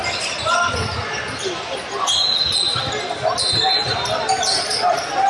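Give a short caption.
Basketball bouncing on a hardwood court amid echoing background voices in a large gym, with short high squeaks now and then.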